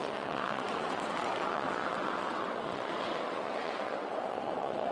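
Steady rushing hiss of road traffic on a highway, growing slightly louder toward the end as a vehicle approaches.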